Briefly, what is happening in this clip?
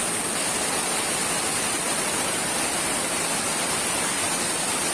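River water rushing over a shallow rocky cascade.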